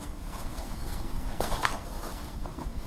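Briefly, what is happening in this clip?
Pages of old paper pattern sheets rustling and flapping as they are turned by hand, one after another in short strokes.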